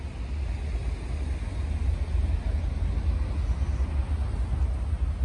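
City street traffic: a steady wash of passing cars under a heavy, unsteady low rumble.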